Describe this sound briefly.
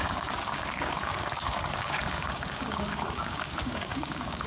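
Broth simmering around chicken drumsticks in an electric skillet: a faint, steady bubbling with many small pops and crackles.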